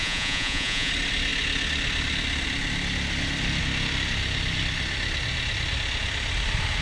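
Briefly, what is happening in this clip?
Caterpillar 242B3 skid steer's diesel engine idling steadily.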